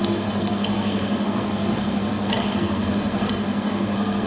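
Small plastic Lego bricks being handled and pressed together, giving a few short, sharp clicks: a cluster in the first second, then single ones about two and a half and three and a half seconds in. Under them runs a steady low hum.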